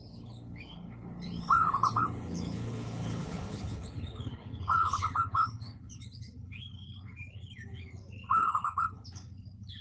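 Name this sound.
zebra dove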